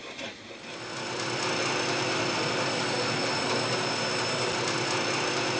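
Band saw running with a steady hum and high whine, coming in about half a second in after a quiet start.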